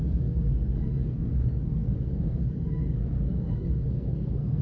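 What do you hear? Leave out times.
Steady low rumble of a passenger train coach running on rails, heard from inside the car.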